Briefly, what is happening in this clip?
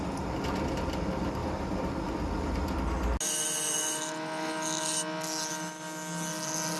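A bench drill press runs, its bit drilling into a spring-steel knife blank, a steady mechanical drone.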